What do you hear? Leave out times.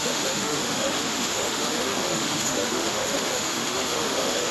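Steady rain falling, an even, unbroken hiss of rain on a surface.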